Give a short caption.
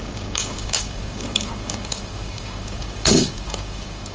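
Miniature spring-loaded metal toothpick gun being cocked and fired, with toothpicks striking a wax candle: a scatter of faint sharp clicks.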